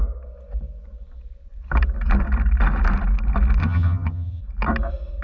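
Mountain bike rolling over rough rock: tyres crunching and the bike's frame and parts rattling, in uneven surges, over a low wind rumble on the handlebar camera's microphone.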